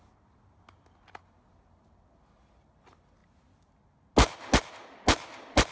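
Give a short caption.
9mm Glock 19 Gen 4 pistol firing.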